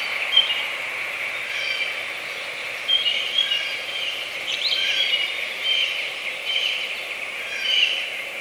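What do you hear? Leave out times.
Small songbirds chirping faintly outside, many short high notes scattered throughout, over a steady background hiss.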